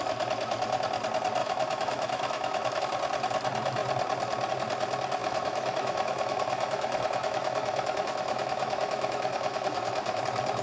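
CNY E960 multifunction sewing and embroidery machine sewing a buttonhole, its needle running at a fast, even stitching rhythm without a break.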